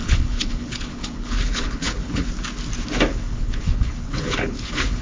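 A microfiber cloth wiping and buffing a freshly polished plastic headlight lens: faint, short rubbing strokes with no regular rhythm.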